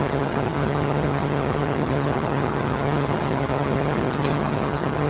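Steady mechanical hum and whoosh of shop machinery or a ventilation fan running, with a low hum under it. A few faint light clicks come about four and a half seconds in.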